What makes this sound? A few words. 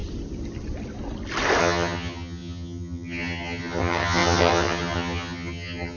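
sea waves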